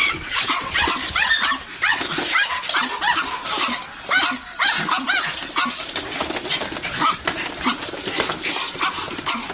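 Two miniature pinschers giving many short, high-pitched barks and whines at a Roomba robot vacuum, with frequent sharp clicks and knocks as their paws strike its shell.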